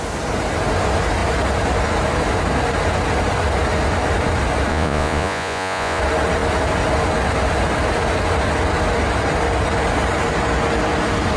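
Wind buffeting the microphone on the open deck of a moving Washington State car ferry, over a steady engine hum. The sound briefly drops about five and a half seconds in, then carries on.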